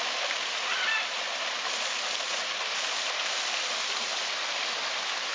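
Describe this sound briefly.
Small waterfall splashing into a pond: a steady rushing hiss of falling water.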